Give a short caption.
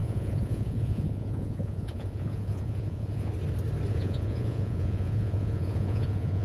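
Suzuki multicab's F6A three-cylinder engine running while driving, heard from inside the cab as a steady low drone with tyre and road noise. There are a few short knocks and rattles from the body over a bumpy dirt track.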